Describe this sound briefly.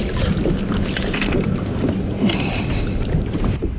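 Small waves lapping against a fishing boat's hull, with wind noise and a few light clicks.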